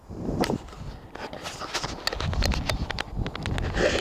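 Handling noise from a small camera being gripped and adjusted close to its microphone: rustling with a quick run of sharp clicks and taps, thickest in the second half.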